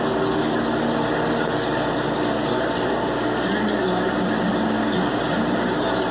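Aquarium water pump or filter running: a steady wash of moving water with a faint hum.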